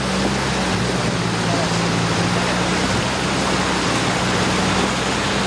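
Suzuki 4x4's engine running at steady revs while it drives through a fast river, with loud rushing and splashing water around the body.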